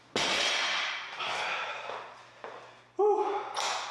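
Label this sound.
barbell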